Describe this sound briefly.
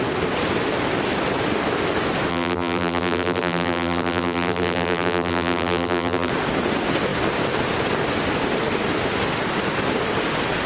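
Steady rumble and hiss of a vehicle travelling along a road: engine, tyre and wind noise without a break.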